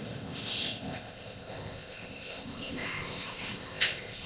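Steady high-pitched chirring of crickets, with a single sharp click about four seconds in.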